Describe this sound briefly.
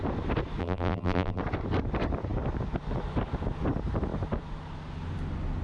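Wind buffeting the microphone over the noise of a moving vehicle.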